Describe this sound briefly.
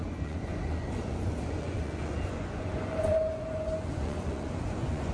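CSX autorack freight train rolling past: a steady, loud rumble and rattle of wheels on rail.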